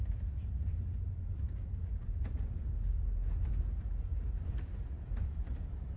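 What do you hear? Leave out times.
Steady low rumble of a city bus's engine and road noise heard from inside the cabin, with a few faint clicks or rattles.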